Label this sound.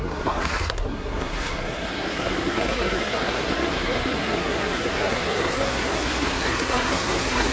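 creek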